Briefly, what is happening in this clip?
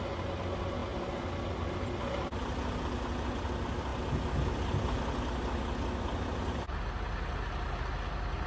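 Steady diesel drone of an idling semi truck and its running trailer refrigeration unit.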